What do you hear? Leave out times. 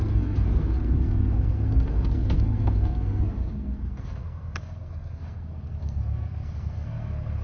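Off-road 4x4 engines working up a steep dirt trail. A Jeep Cherokee's engine grows louder with rising revs as it climbs and passes close.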